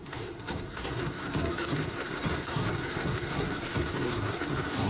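Treadle-driven Singer 201-2 sewing machine starting up and stitching through fabric, a rhythmic running with a string of sharp ticks. The ticking is a fault the owner plans to fix.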